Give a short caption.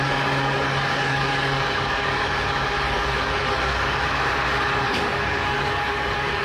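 Fuel dispenser pumping gasoline through the nozzle into a motorcycle tank: a steady electric pump hum with the rush of flowing fuel.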